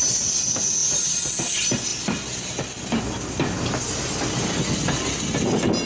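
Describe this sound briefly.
Passenger coaches of a train rolling past close by on a curve, the steel wheels squealing against the rails with rail-joint clicks.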